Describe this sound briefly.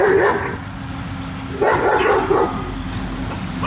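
Small dogs barking in quick, high yappy bursts.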